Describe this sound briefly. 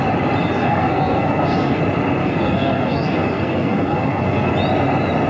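Outdoor ambience: a steady low background rumble.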